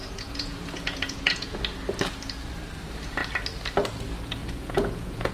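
Fish frying in a pan of hot oil: a light, irregular crackle of spitting oil, with a few louder clicks as tongs lift the fish out of the pan.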